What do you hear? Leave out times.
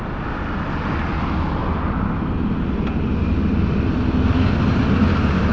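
Loaded logging trucks passing on a paved road: a deep diesel engine drone with tyre and road noise.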